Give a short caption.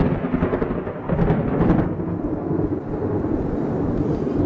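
Thunder from a close lightning strike.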